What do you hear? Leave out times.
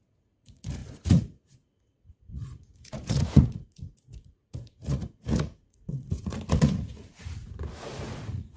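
Unpacking noises: irregular knocks of plastic cases being shifted, and a long stretch of tearing and crinkling as protective plastic film is peeled off a part.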